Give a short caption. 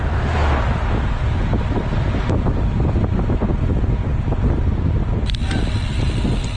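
Steady wind rumble on the microphone of a camera on a moving road bicycle.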